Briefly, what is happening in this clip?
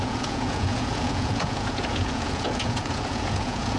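Large hailstones, 1.25 inches and more, falling with heavy rain: a steady loud rush of rain with many sharp cracks of individual stones striking.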